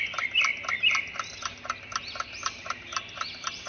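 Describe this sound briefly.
A clock ticking quickly and evenly.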